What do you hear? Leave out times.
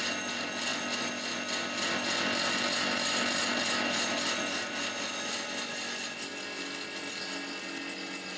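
Pillar drill running at its fastest belt speed while a 6 mm Artu masonry-style bit grinds into a hardened steel bearing race under firm pressure: a steady motor hum with rough, uneven scraping from the cut.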